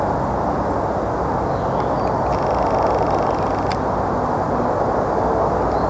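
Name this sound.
ambient noise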